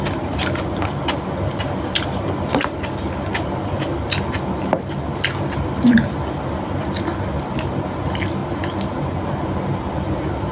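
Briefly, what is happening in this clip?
A person eating by hand close to the microphone: chewing and mouth clicks.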